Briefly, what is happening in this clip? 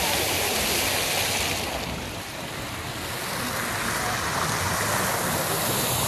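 Wind blowing across a phone's microphone, a steady rushing noise.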